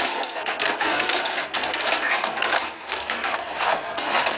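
Rod-operated table hockey game in rapid play: a continuous fast clatter of rods sliding and spinning, player figures rattling and the puck clacking off sticks and boards.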